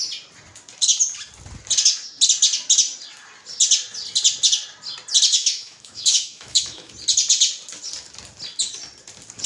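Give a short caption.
Babblers and house sparrows calling while feeding: harsh chirps that start faint.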